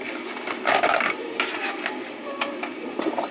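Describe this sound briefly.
A metal pot, its lid and plastic food containers clattering on a kitchen counter, with several sharp clanks.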